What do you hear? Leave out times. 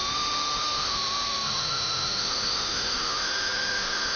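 FPV drone's electric motors and propellers whining, the pitch following the throttle.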